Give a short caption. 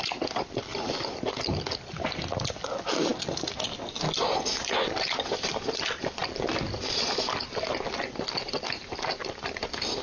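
Mouth eating sounds of a man biting and chewing whole braised octopus: continuous wet crackly chewing.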